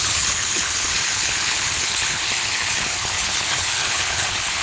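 Sliced potatoes, green peppers and onions sizzling in hot olive oil in a skillet, a fresh batch just added to the pan. A loud, steady hiss that eases only slightly.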